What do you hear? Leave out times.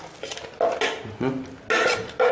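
Metal spoon knocking and scraping against a plate and an aluminium cooking pot as pieces of pork are pushed in. It is a string of sharp clatters, some leaving a short ringing tone.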